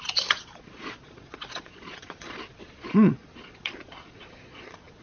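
Two people biting and chewing Pringles potato crisps: a run of irregular crisp crunches, with a murmured "hmm" partway through. The crunching cuts off abruptly near the end.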